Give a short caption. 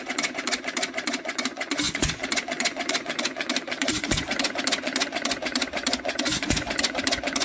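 1930s air-cooled Bamford hit-and-miss stationary engine running.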